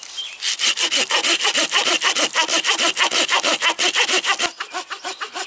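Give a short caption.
Hand saw cutting through a moss-covered fallen branch in quick, even back-and-forth strokes.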